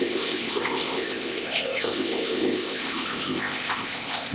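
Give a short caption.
Bathroom tap running into a sink, a steady rush of water that starts abruptly, with a toothbrush scrubbing under it.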